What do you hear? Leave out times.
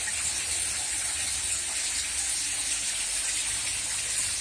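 Steady gushing of water at a concrete catfish pond, with the surface stirred by crowded catfish.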